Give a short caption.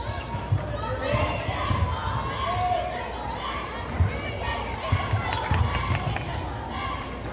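A basketball being dribbled on a hardwood gym floor during play, with sneakers squeaking and players' and spectators' voices calling out, all echoing in the gym.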